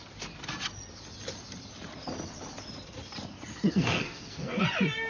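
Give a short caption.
Light clicks and scuffles.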